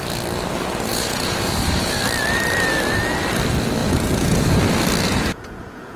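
A car driving slowly along a slushy, plowed street: steady engine and tyre noise, with a brief wavering high whistle in the middle. About 5.3 s in it cuts off suddenly and drops to a much quieter background.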